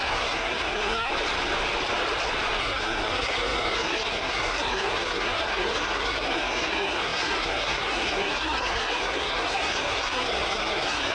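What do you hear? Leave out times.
Small river running fast over a shallow, stony stretch: a steady rush of flowing water.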